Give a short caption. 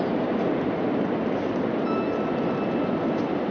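Steady murmur of an outdoor crowd.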